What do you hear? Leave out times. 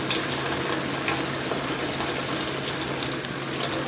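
Kitchen tap running steadily into the sink while cherry tomatoes are rinsed, with a few small knocks.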